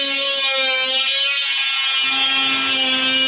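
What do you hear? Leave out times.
Corded handheld power tool cutting through drywall in a ceiling.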